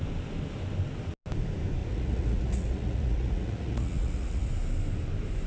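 Steady low rumble of a double-decker bus on the move, heard inside the cabin on the upper deck, with a faint high whine from about three and a half seconds in. The sound cuts out completely for a moment about a second in.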